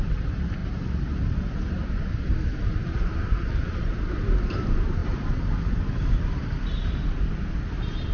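Outdoor ambience dominated by a steady, heavy low rumble, with a few faint high chirps near the end.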